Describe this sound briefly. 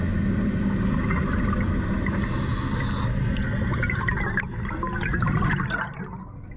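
Underwater rush of water and bubbles from a diver's breathing gear.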